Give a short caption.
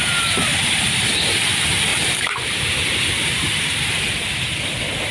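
Water sloshing and splashing as a wet mesh keepnet is handled over the water.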